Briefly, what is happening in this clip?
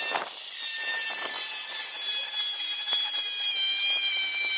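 Angle grinder cutting through a thin steel sheet a couple of millimetres thick: a loud high whine that sags a little in pitch while the disc bites.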